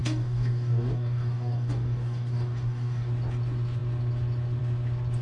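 A steady low hum, with a few faint light taps.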